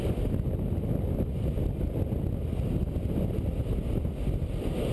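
Steady wind rushing and buffeting over the microphone of a camera mounted on a tandem paraglider in flight.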